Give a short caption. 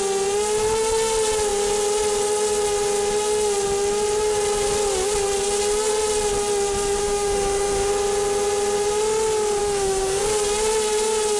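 Small FPV quadcopter's electric motors and propellers whining steadily, the pitch wavering and dipping briefly a few times with throttle changes.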